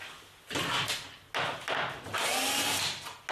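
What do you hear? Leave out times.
Cordless drill-driver backing screws out of a kayak deck in about five short runs, the motor whine rising and falling with each screw.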